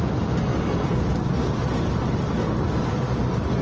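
Steady low rumble of a car in motion heard from inside the cabin: engine and road noise with no change in level.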